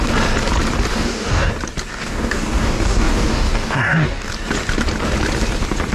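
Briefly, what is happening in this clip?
A mountain bike riding fast down a dirt and rock singletrack. The knobby tyres rumble over the ground while the bike rattles and knocks over roots and rocks, giving a dense run of small clicks and clunks.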